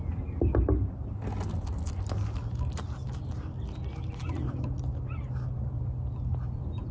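Bearded dragon chewing a superworm: a quick cluster of sharp, loud crunching clicks about half a second in, then fainter scattered clicks as it keeps chewing.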